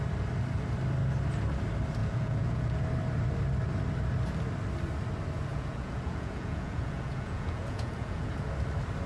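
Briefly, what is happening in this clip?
A car driving along, with a steady low rumble of road and engine noise heard from inside the cabin.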